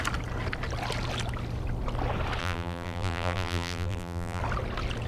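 Double-bladed kayak paddle strokes: the blades dip in on alternate sides, with irregular splashes and drips of water off the blades over a steady low rumble.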